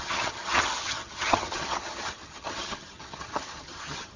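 Clothing rustling, with a few soft knocks and clicks, as a hand pushes something down into the front of a pair of trousers.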